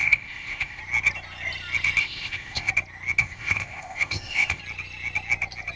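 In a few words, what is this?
frog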